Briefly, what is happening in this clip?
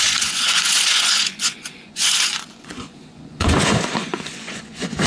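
Aluminium foil crinkling and rustling as cherry-wood smoking chips are sprinkled onto it by hand, in several bursts.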